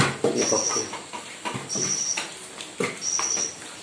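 Serving and eating sounds: a metal spoon scooping chicken curry from a bowl and knocking against it, with a sharper knock just after the start and another about three seconds in. A short, high, thin chirp repeats about every second and a half.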